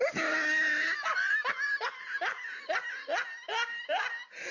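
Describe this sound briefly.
A person laughing hard: a long drawn-out laugh.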